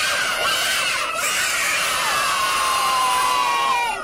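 A large group of young children shouting together in one long, held cheer, answering a call-and-response 'are you ready?'. Many voices sustain the shout as its pitch slowly sinks, and it breaks off near the end.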